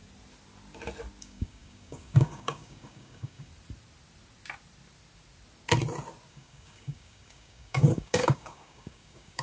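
Clear plastic containers being handled and set down on a table: scattered light clicks and knocks, the loudest a little past the middle and a close pair about three-quarters through.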